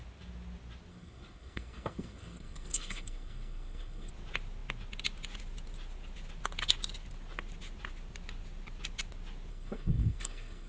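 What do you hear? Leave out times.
Scattered clicks, taps and scrapes of a stainless-steel wristwatch with a rubber strap being handled and fitted into a metal watch-case holder.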